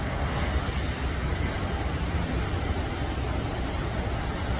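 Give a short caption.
Japan Airlines Boeing 787's jet engines at takeoff thrust: a loud, steady rush as the plane lifts off and climbs away, easing slightly.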